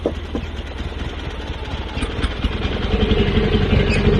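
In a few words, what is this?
sawmill engine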